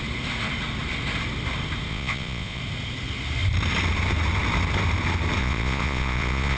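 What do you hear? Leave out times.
Aircraft engine drone and wind rushing past the open jump door of a plane in flight.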